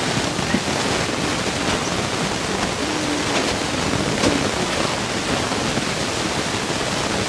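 Steady hiss of home-camcorder recording noise in a quiet room, with a few faint, brief voices.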